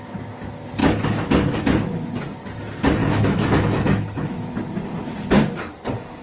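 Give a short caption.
Hydraulic concrete block-making machine working through its cycles.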